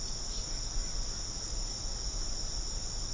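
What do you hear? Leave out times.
Steady, high-pitched insect chorus trilling without a break, over a low rumble that rises and falls.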